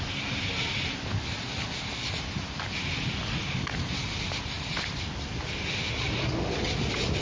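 Wind noise on the microphone, a steady low rumble, with a few sharp ticks of footsteps on a dirt path about a second apart.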